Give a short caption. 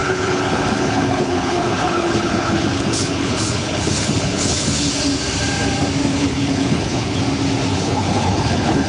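Sydney Trains Waratah (A set) electric train running past a station platform: loud, sustained wheel-on-rail noise with a whine from the traction motors, clicks of the wheels over rail joints and some wheel squeal.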